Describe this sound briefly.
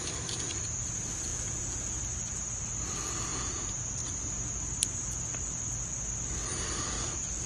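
Steady high-pitched chorus of insects.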